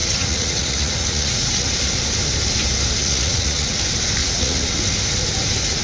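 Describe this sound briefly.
Steady hiss of small ocean waves washing and fizzing on the beach, with a low rumble underneath.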